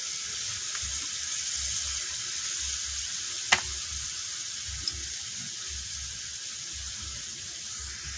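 Wok of squid adobo in soy sauce and vinegar simmering with a steady sizzling hiss, the just-added vinegar cooking down. One sharp click a little under four seconds in.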